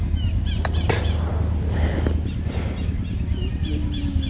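Outdoor ambience of small birds chirping repeatedly over a steady low background hum, with a few light clicks about a second in.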